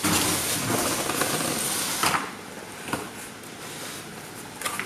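Packaging being handled: a dense rustle of plastic wrap and cardboard for the first couple of seconds, then quieter, with a few light clicks and knocks.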